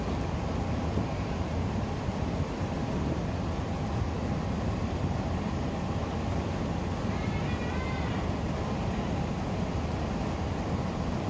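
Steady low rumble and rushing noise of a car ferry underway, heard from its open deck. A brief faint wavering high sound comes about eight seconds in.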